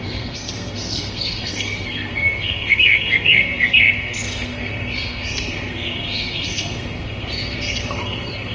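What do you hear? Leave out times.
Small birds singing and chirping without pause, a fast run of high twittering notes and quick upward sweeps.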